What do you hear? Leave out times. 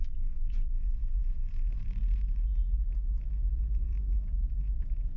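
Inside a car moving slowly through city traffic: a steady low rumble of engine and road, heard through the cabin.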